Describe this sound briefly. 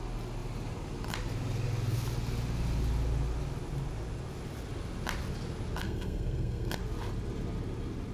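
A kitchen knife clicking against a plastic cutting board while shallots are sliced.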